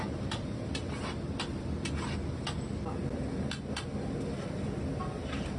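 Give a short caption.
Metal spatulas clinking and scraping on large flat iron griddles (tawas) as pav bhaji is mashed and mixed.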